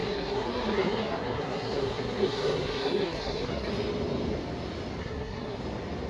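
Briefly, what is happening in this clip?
Airbus A300F4-605R's twin General Electric CF6-80C2A5 turbofans running at low thrust while the freighter taxis, a steady jet noise with a held whine.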